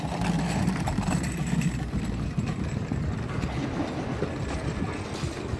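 Luge carts rolling down a concrete track, a steady rattling rumble of plastic wheels on the concrete.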